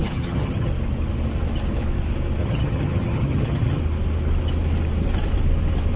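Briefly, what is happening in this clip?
Engine and tyre-on-road noise heard from inside a moving car's cabin: a steady low rumble, with a faint engine hum that drifts a little in pitch.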